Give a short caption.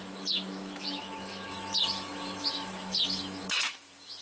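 Pneumatic staple gun firing four sharp shots, driving staples through the lip of a trailer's metal skin into the wood framing. Birds chirp throughout, over a low steady hum.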